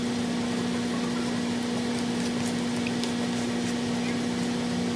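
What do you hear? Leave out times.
Steady low hum, with a few faint clicks and scrapes of a metal fork cutting food on a paper plate.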